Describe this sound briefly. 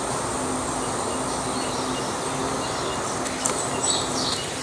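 Steady outdoor background hum and hiss.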